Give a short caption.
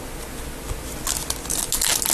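Foil trading-card pack wrappers crinkling and being torn open by hand, in irregular spells of crackling with quieter stretches between.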